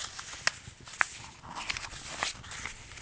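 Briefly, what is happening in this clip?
Wood fire crackling in a fireplace: irregular sharp pops and snaps over a low steady rumble, with soft paper rustling now and then.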